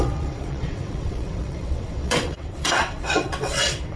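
A metal spoon clinks once against a stainless steel pressure cooker pot, then from about halfway on scrapes against it in several quick strokes as the mashed carrots are emptied into a pan.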